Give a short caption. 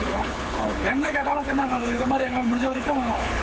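Two men talking in the cab of a moving Ashok Leyland coach, over the steady low rumble of the bus's engine and road noise.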